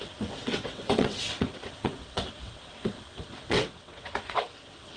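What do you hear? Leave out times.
Kitchen handling sounds: scattered light knocks and clicks.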